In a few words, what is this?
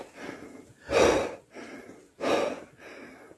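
breathing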